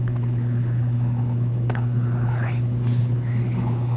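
A steady low hum, with soft whispering about two to three and a half seconds in.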